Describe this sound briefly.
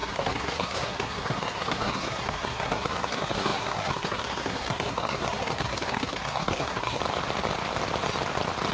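Steady rain falling on a tent, heard from inside it as an even hiss.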